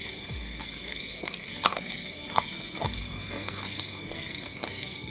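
Frogs calling in a steady, unbroken chorus from a swamp. A few sharp clicks and smacks of eating by hand sound over it, the loudest about one and a half seconds in.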